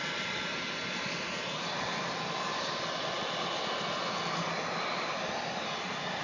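Heat gun blowing steadily, melting wax paste into canvas.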